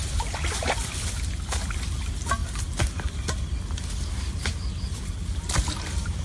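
A hoe chopping into a muddy earth bank: three sharp strikes, starting about two and a half seconds in, a second or so apart, over the sloshing of muddy water around wading legs.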